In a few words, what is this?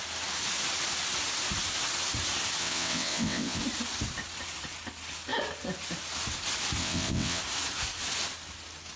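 plastic bag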